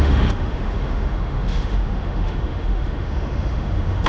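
Steady low rumble of city traffic and passing buses, with one sharp click near the end.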